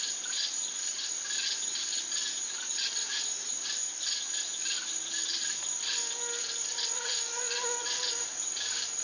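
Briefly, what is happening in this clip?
Steady chorus of night insects, a high, rapid, even pulsing that carries on without a break.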